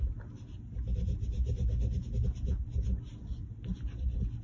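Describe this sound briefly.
Black oil pastel stick scratching and rubbing across paper in irregular drawing and shading strokes, with a few stronger spells of scrubbing.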